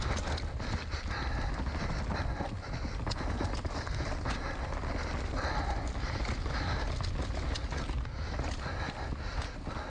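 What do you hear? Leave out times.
Mountain bike ridden fast down a rooty dirt trail: steady wind rumble on the bike-mounted camera's microphone, with tyres on dirt and the chain and frame rattling and knocking over bumps, and the rider's heavy breathing at intervals.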